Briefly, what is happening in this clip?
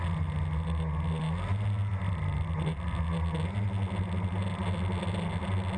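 Blade 350 QX quadcopter's four electric motors and propellers, heard from its onboard camera.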